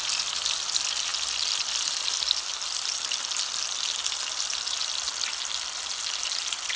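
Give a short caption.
Sausage rounds frying in hot oil in a stainless steel skillet.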